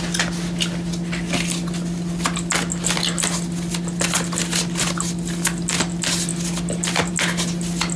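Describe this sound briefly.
Tarot cards being shuffled by hand: a run of soft, irregular clicks and card flicks, over a steady low hum.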